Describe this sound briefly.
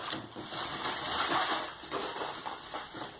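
Clear plastic wrapping crinkling and rustling as it is pulled off the top of a large cardboard parcel by hand.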